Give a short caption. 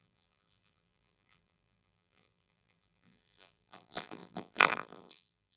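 Scattered light clicks and taps of fingers and a small tool working the wires and terminal screw of a lamp socket.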